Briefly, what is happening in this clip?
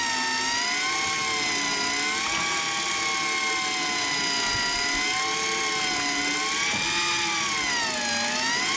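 Electric deep-drop fishing reel winding in line under load.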